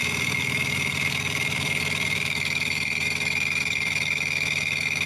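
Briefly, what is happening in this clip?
Vertical milling machine running.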